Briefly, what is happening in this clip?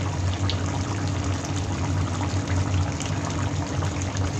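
Chicken caldereta stew simmering and bubbling in a pan, over a steady low hum.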